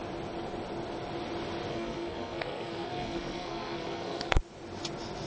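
Laminator switched on and heating up, giving a steady hum with a hiss. A single sharp click comes about four seconds in, after which the hiss is lower.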